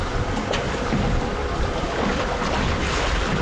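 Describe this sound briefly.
Wind buffeting the microphone on a small fishing boat at sea, over water noise and a steady low hum.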